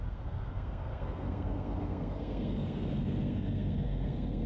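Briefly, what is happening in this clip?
A vehicle driving slowly: a steady low engine and road rumble with wind buffeting the microphone.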